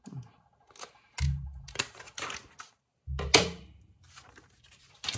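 Scissors snipping through printed paper and plastic film, then the cut sheets rustled and handled on the table: a run of clicks and crackles with two dull thumps, about one and a half and three and a half seconds in, the second topped by a sharp click that is the loudest sound.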